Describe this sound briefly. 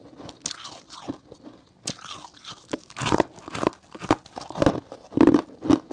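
Freezer frost being bitten and chewed close to a clip-on microphone: a dense run of sharp crunches.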